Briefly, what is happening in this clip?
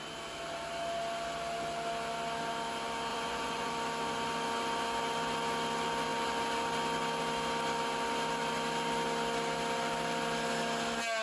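Makita 2040 thickness planer running with a steady high whine.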